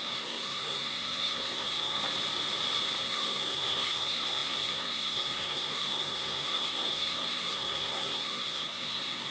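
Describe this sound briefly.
Sawmill band saw running and ripping teak planks, a steady high-pitched whine over the rasp of the blade through the wood.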